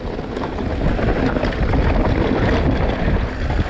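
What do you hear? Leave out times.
Wind buffeting the microphone and tyres rolling fast over a hard-packed dirt trail during a mountain-bike descent, a steady rush with low rumble and small knocks.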